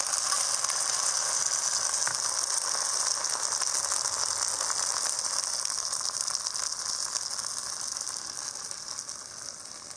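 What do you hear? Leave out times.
Hot oil sizzling and crackling in an iron kadai as boiled moong dal is added to frying onions.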